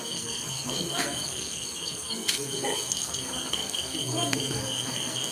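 Crickets chirping steadily: an even run of high chirps, about four or five a second, with no pause.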